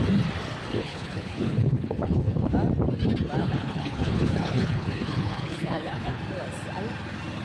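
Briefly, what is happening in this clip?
Engine and road noise from a moving vehicle on the road.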